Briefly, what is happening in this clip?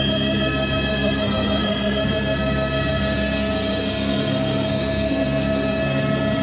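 Helicopter engine and rotor heard from inside the cabin: a steady loud drone with a high turbine whine of several steady tones, as the helicopter climbs away after take-off.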